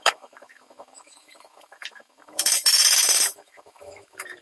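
Hand tool work on a car's front suspension: a single sharp metallic click, then a second-long burst of rapid, evenly spaced metallic clicking about halfway through.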